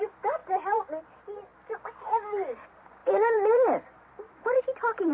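Voices in a radio drama, speaking in short phrases with brief pauses.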